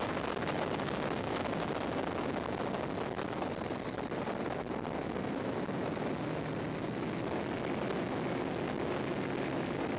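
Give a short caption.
16-foot Glastron runabout's engine throttling up.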